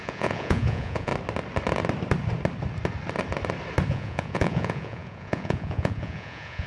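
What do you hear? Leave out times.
Fireworks display: aerial shells bursting in a fast, unbroken run of bangs and crackles.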